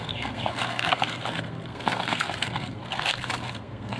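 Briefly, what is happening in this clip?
Plastic mailer bag being torn open and crumpled by hand, with a run of irregular crackles and crinkles.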